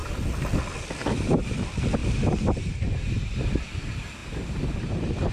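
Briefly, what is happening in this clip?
Mountain bike descending a dirt forest trail at speed: wind buffeting the camera microphone, tyres rolling over dirt and roots, and the bike rattling over bumps, with a steady high-pitched buzz running underneath.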